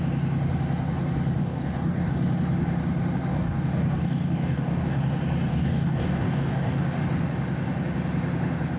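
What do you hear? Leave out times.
Passenger express train running at speed, heard from aboard a coach: steady running noise of wheels on rails.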